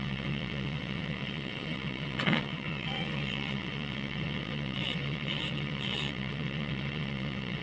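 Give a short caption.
JCB 3DX backhoe loader's diesel engine running steadily under load while the backhoe arm digs.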